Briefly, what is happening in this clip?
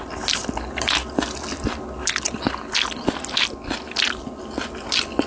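Close-miked chewing and crunching of noodles mixed with raw shredded cabbage and chopped chili peppers.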